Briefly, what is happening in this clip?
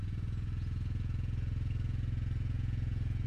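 Quad bike engine running as it drives in towing a trailer, growing steadily louder as it approaches.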